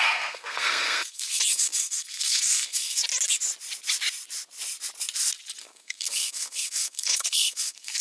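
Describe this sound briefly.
Gloved hands handling the battery and its connector in a Sur-Ron Light Bee electric dirt bike's battery bay.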